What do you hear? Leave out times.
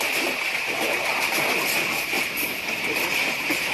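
Passenger train coach running along the track: continuous rumble and rattle of the carriage with wheels clattering over the rails, over a steady high-pitched hiss.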